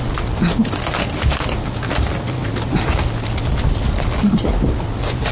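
Sphagnum moss and a staghorn fern being pressed and packed by hand onto a plastic ventilation panel: faint crinkly rustling with small scattered clicks.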